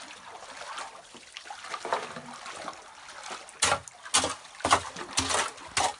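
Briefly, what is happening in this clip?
Hands splashing and scooping through shallow muddy water.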